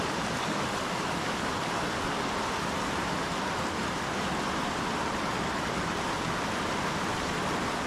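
Steady rush of a fast mountain trout stream running over rocks, loud and even throughout.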